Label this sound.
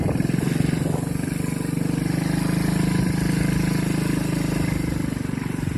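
vehicle engine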